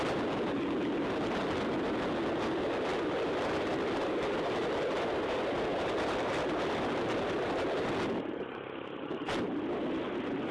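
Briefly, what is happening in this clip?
Honda 125 motorcycle engine running while riding, buried under heavy wind rush and buffeting on the microphone, loud and distorted.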